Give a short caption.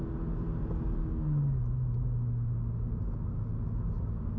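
Toyota GR86's 2.4-litre flat-four through a Borla S-Type exhaust, heard from inside the cabin while driving.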